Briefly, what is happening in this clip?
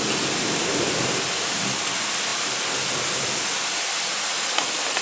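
Thunderstorm ambience: a steady, even hiss.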